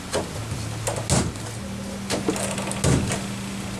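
Plastic K'nex pieces clicking as the crank section is snapped onto the top of the frame: two sharp snaps, about a second in and about three seconds in, with fainter clicks between.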